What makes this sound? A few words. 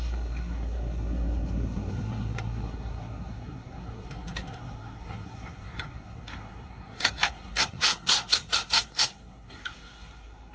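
impact driver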